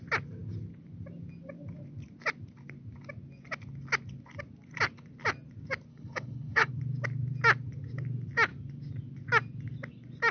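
Baby macaque making short squeaky sounds as it sucks milk from a bottle, about one a second, each a quick drop in pitch.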